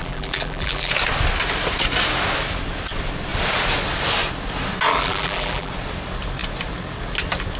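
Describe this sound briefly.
A spoon clinking and scraping against a small metal pot of milk on a gas stove, in irregular light clicks.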